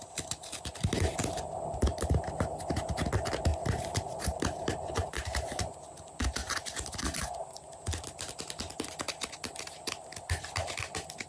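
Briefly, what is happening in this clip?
A small metal spatula scraping and tapping pressed eyeshadow out of a plastic makeup palette.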